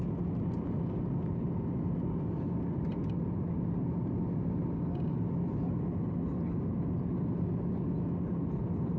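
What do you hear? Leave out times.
Steady cabin noise of a Boeing 737-800 on descent, heard from a window seat beside the wing: the CFM56-7B turbofan engine's drone and the rush of air, with a steady low hum.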